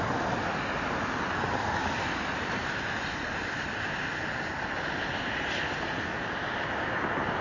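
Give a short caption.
Road traffic noise: a steady hum of passing vehicles that swells and fades several times.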